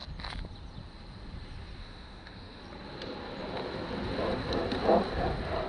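Wind buffeting the microphone, then the whir of time-trial bicycles with disc rear wheels, tyres on asphalt, growing louder as a group of riders sweeps past in the second half.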